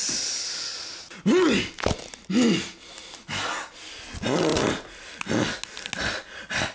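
A man's voice groaning and gasping in pain, acted as a transformation into a monster, in short strained cries from about a second in. Before them a hiss fades away, and a few sharp clicks fall between the groans.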